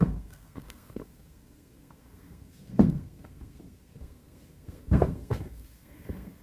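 Refrigerator door being set on its hinge and closed against the cabinet: a few dull thumps and knocks, the loudest about three seconds in and two more just after five seconds.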